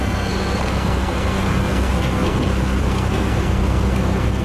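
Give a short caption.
Cummins LT10 diesel engine of a non-air-conditioned Leyland Olympian double-decker bus running steadily as the bus drives, heard from inside the bus.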